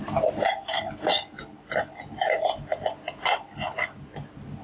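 A metal spoon clinking against steel bowls and a steel plate: a dozen or so irregular ringing taps.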